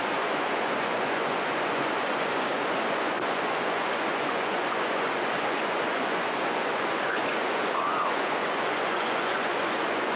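Steady, even rushing of water and air around a kayak as it glides through calm water, with a single sharp click about three seconds in.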